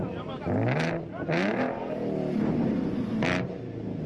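Ford Mustang's engine revved in repeated quick blips, the pitch rising each time, with sharp exhaust bangs about a second in, again half a second later, and near the end: backfires from a car set up to shoot flames.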